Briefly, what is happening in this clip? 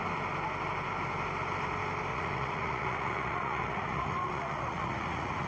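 Concrete transit mixer truck running steadily, its diesel engine driving the turning drum as wet concrete slides down the discharge chute.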